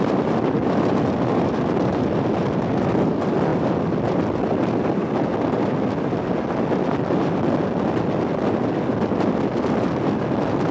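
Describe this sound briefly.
ER2T electric multiple unit in motion: a steady, even running noise of the train, with no breaks or distinct knocks.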